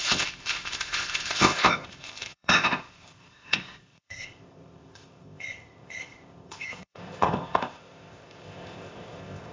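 Plastic burrito wrapper crinkling, then about five short high beeps from a microwave oven's keypad as its buttons are pressed, followed by a single knock.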